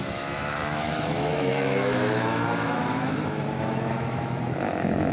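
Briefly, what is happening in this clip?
Small racing motorcycle engines revving up and down through the gears as they lap the circuit.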